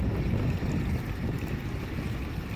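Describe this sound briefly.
Steady low rumble of wind buffeting the microphone, mixed with the running of the passing lake freighter CSL Laurentien and the wash of water along her hull.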